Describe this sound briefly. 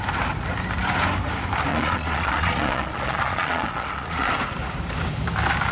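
Ice cubes rattling and crunching as a plastic ladle is stirred through a large plastic drink tub full of ice, in several spells of scraping and clinking, over a steady low rumble of road traffic.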